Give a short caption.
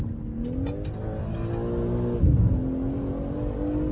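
BMW G80 M3 Competition's twin-turbo 3.0-litre inline-six heard from inside the cabin, revving up and easing off under hard acceleration.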